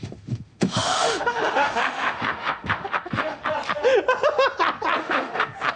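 A man laughing in quick, rapid pulses for several seconds. About half a second in, a short sharp sigh of realization comes first.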